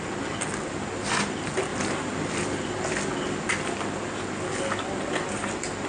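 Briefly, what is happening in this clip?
Close-up eating sounds: chewing and wet mouth clicks, with scattered sharp clicks.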